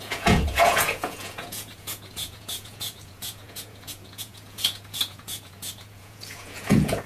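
Barrier spray can hissing onto the skin around a stoma: one longer spray about half a second in, then a run of short puffs, about two or three a second.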